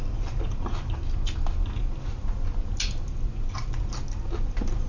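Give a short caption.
A person chewing a mouthful of crunchy meatless burger, with small scattered clicks of the mouth, over a steady low hum.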